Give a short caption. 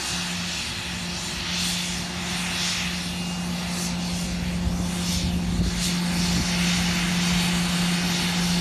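Twin Rolls-Royce AE 3007 turbofans of an Embraer ERJ-135LR regional jet running at taxi power: a steady low hum and jet rush that grow louder as the aircraft approaches.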